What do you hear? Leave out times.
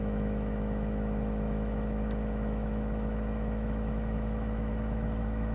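Nissan 370Z's 3.7-litre V6 engine running steadily, its note holding at a nearly constant pitch.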